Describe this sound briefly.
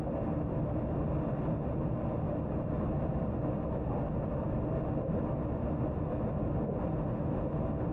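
Inside a JR 681-series electric train (motor car KuMoHa 681-507, Toshiba GTO-VVVF), the steady running noise of the train at speed, wheels on rail and motor, mostly low in pitch and unchanging.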